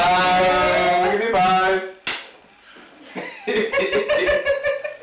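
A loud, drawn-out voice for about two seconds, then a single sharp smack, followed by bursts of laughter.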